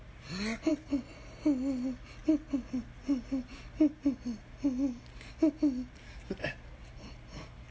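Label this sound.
human voice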